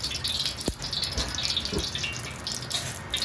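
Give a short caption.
Steady rush of a gas wok burner.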